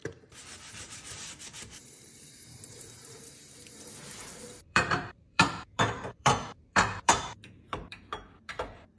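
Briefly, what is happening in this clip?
Gas stove grates and burner caps being handled and scrubbed in a sink, with scattered knocks and clatters.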